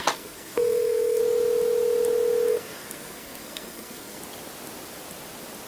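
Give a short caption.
Phone ringback tone of an outgoing call, the tone of a number ringing at the other end.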